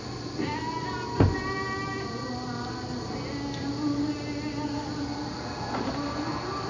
"The Mothership" 951 15th Street, Boulder, CO - Anthem Dab
Listening to the national anthem while smoking hash oil.